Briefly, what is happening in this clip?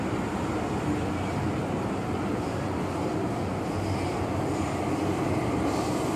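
MTR M-Train subway car running through a tunnel, heard inside the carriage: a steady rumble of wheels on rail with a constant low hum from the train's running gear.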